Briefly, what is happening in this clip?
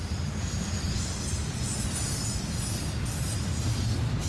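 Double-stack intermodal freight train rolling past: a steady low rumble of wheels on rail.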